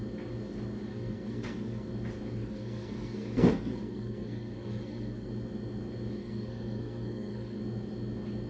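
Steady low hum of the room, with a few faint small clicks and one sharp knock about three and a half seconds in.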